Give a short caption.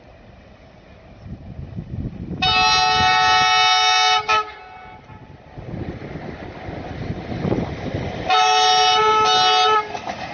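CFR class EA electric locomotive approaching with a passenger train and sounding its horn in two long multi-tone blasts.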